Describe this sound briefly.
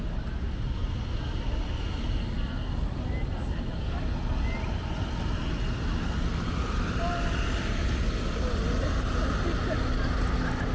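Steady outdoor ambience: passers-by talking, over a low, continuous rumble of road traffic.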